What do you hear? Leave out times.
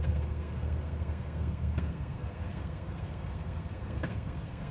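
Scania L94UA articulated bus heard from inside the cabin on the move: its diesel engine runs with a steady low drone, and the engine note rises and falls with speed. Body rattles run throughout, with two sharp knocks.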